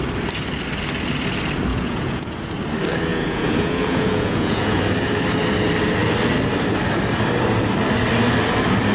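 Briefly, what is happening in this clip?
A pack of street go-karts running their small engines, with wavering engine notes as they drive off together over steady city traffic noise.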